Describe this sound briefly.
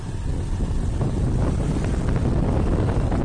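Motorcycle engine running on a dirt track.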